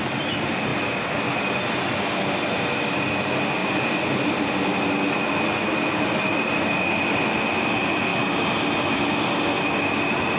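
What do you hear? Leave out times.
Steady mechanical whir from a power transformer's cooling equipment.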